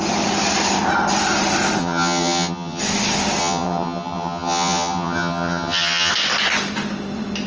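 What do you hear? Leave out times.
Aerosol spray-paint can spraying black paint onto car trim in several long bursts over the first part.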